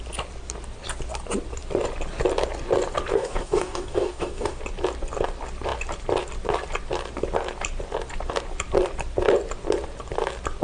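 Close-miked chewing of a mouthful of raw abalone slices from cold abalone mulhoe: a steady run of small, quick, moist clicks and crackles from the teeth and mouth, several a second.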